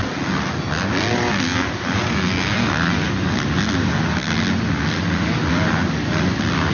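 Several motocross bikes racing around the track at once, their engines revving up and down through the gears in overlapping rises and falls.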